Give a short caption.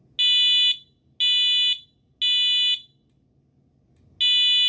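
Wheelock MT multi-tone fire alarm horn-strobe sounding its code 3 tone.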